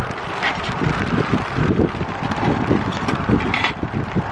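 Wind gusting on the microphone over a steady hiss, with a light metal clink near the end as a spoon is set down on a metal pot lid.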